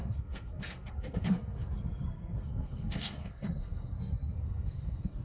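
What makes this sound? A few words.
chair, bird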